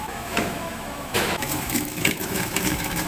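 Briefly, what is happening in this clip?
Tap water running into a stainless steel bowl in a sink as food is washed, with occasional knocks from handling.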